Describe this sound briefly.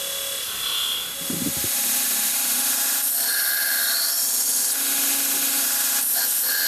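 Belt grinder running with an S35VN stainless-steel knife blade held against the abrasive belt.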